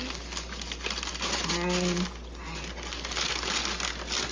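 Brown paper bag crinkling and rustling as it is handled and its folded top pulled open, in many short irregular crackles that grow busier in the second half. A brief vocal sound about one and a half seconds in.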